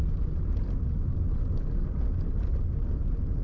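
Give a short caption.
Steady low rumble of a vehicle driving along a wet road, with tyre and road noise.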